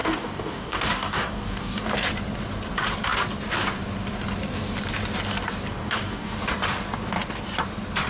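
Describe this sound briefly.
Bottled iced coffee being stocked onto cooler shelves: frequent irregular clicks and knocks of bottles set down and slid into place, over a steady low hum.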